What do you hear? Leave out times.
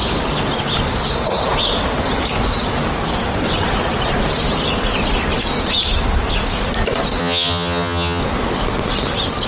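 Small birds chirping and calling.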